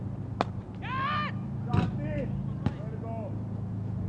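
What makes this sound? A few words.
cricket bat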